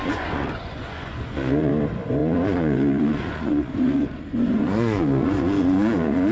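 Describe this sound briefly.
Dirt bike engine revving up and down as the throttle is worked, its pitch rising and falling again and again.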